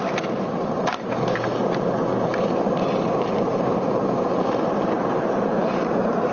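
Skateboard wheels rolling over rough pavement, a steady gritty rumble, with one sharp clack about one and a half seconds in.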